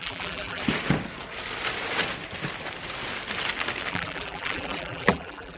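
Large clear plastic mail sack crinkling and rustling as it is handled and loaded with cardboard shipping boxes, with a few short knocks about a second in and again near the end.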